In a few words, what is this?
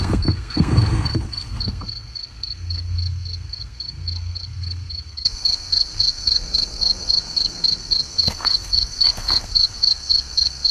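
cricket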